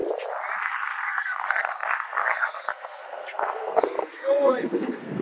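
Indistinct human voices talking in the background, thin and muffled, with no clear words, over a faint outdoor haze.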